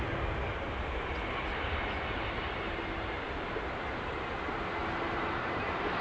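Jet engines of an Airbus A321neo airliner on final approach to land, a steady, even rumble with a faint hum.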